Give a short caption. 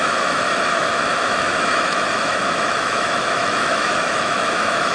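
Whitewater rapid rushing steadily: a constant, even noise of churning water with no breaks.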